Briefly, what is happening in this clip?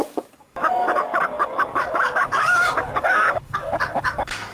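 Chickens clucking in quick repeated runs.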